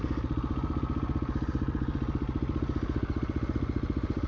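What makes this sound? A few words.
dirt bike engine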